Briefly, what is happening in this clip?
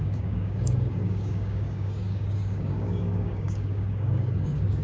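A steady low hum that holds at an even level, with a few faint high clicks.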